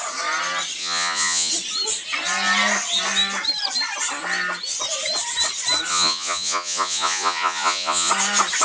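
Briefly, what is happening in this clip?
A cage full of baby chicks peeping continuously in many overlapping high chirps, with lower, longer calls now and then.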